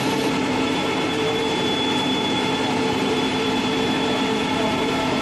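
Metal lathe running, a steady machine hum with several held tones.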